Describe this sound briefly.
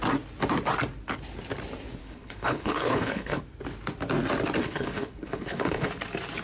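Paper towel rustling and crinkling in irregular bursts as a squirrel claws and pulls at a hanging roll.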